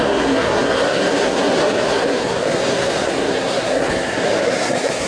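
Steam locomotive venting a strong jet of steam out to the side: a loud, steady rushing hiss that stops abruptly near the end.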